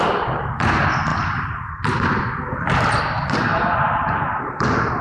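Repeated sharp thuds at uneven intervals, about six in all, each followed by a short echoing tail, with faint voices underneath.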